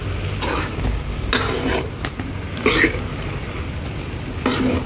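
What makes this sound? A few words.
ladle stirring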